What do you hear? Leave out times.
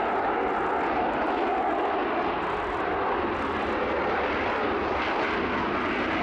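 Two-seat F/A-18 Hornet fighter jet taking off, its twin General Electric F404 turbofans at full power with afterburner: a loud, steady jet roar through the takeoff roll and lift-off.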